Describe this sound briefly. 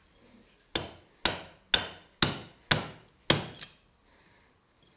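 Small axe hewing an alder spoon blank on a wooden chopping block.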